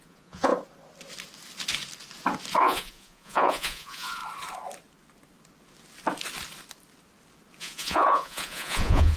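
Hens giving a series of short clucks and squawks, one drawn out and falling in pitch, while they jostle on the nest, then a few low thumps near the end.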